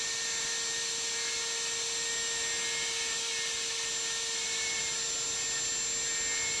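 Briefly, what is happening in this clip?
Spindle of a homemade CNC router running at speed while its bit carves lettering into a wooden board: a steady whine over the hiss of the cutting.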